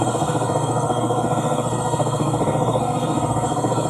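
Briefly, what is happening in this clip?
An engine idling steadily at an unchanging speed.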